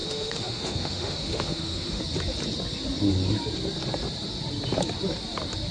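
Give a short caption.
Crickets trilling steadily at a high pitch.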